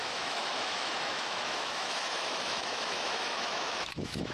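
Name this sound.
surf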